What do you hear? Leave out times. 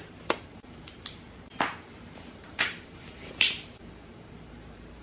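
Hardcover book being opened and its pages flipped: a string of short paper snaps and crisp page flicks.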